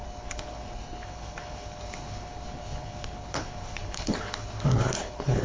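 Light, irregular clicks and taps of a watchmaker's hand-removal tool and fingers on a plastic dial-protector sheet as the hands are lifted off a watch dial.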